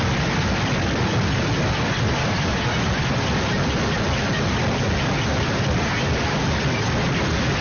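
Loud, steady hiss of static-like white noise, unchanging throughout.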